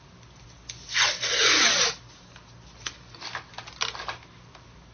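Blue painter's tape pulled off the roll in one long pull, a noisy peeling sound lasting about a second that falls in pitch, starting about a second in. A few light clicks follow.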